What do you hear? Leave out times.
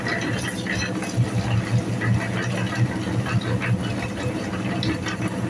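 Meat grinder running steadily, a low mechanical hum with a continuous grinding crackle and rattle as it minces squishy toy balls.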